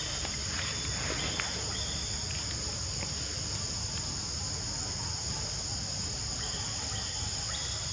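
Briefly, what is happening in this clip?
Steady, high-pitched insect chorus.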